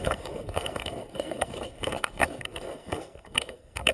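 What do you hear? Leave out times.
Running footsteps and gear clattering, picked up by a head-mounted GoPro as the wearer moves at speed: irregular sharp knocks over a low rumble from movement and wind on the microphone.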